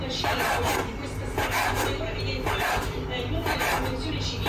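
Rhythmic rasping, scraping strokes, about one a second, as of something being rubbed or scraped in kitchen food preparation.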